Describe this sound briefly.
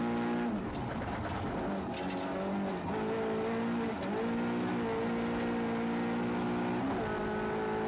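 Rally car engine heard from inside the cockpit, run hard in the high revs.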